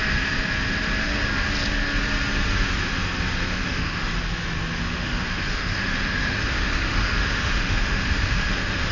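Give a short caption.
Ski-Doo snowmobile engine running steadily while riding.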